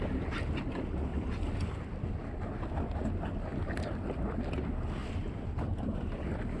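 Wind buffeting the microphone in a steady low rumble over choppy water around a boat, with scattered small splashes and knocks.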